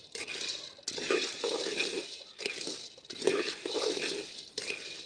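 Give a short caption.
Raw peanuts dry-roasting in a large metal wok, stirred and scraped with a coconut-shell ladle: the nuts rattle and rush against the metal in repeated sweeping strokes with short pauses between them.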